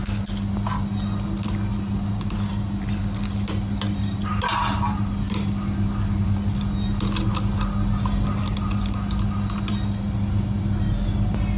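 Metal chopsticks clicking against a ceramic bowl while stirring and lifting instant noodles in broth: scattered light clicks, with a short slosh of broth about four and a half seconds in. A steady low hum runs underneath.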